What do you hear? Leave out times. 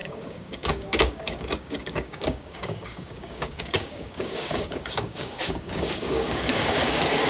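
HO scale model trains running: irregular clicking of wheels over the track.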